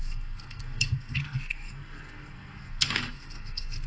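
Small plastic parts of a Matchbox diecast refuse truck handled and fitted together by hand, with light ticks and one sharper click about three seconds in, over a steady low hum.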